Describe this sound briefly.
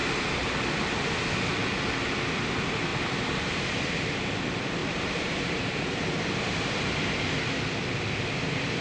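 AV-8B Harrier II's Rolls-Royce Pegasus vectored-thrust turbofan running at hover power: loud, steady jet noise with a slowly falling tone.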